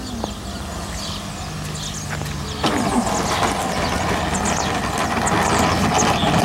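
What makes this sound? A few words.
footsteps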